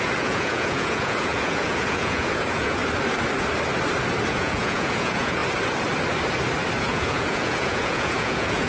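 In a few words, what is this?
rain and floodwater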